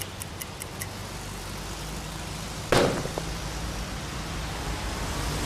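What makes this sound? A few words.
rumble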